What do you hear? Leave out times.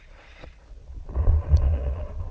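Underwater sound picked up by a GoPro in its waterproof housing: a muffled low rumble.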